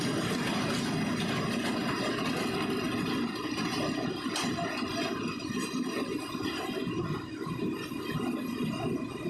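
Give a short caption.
New Holland 1010 bale wagon's bale elevator running, a steady loud mechanical clatter of chains and drive, with a few sharp knocks along the way.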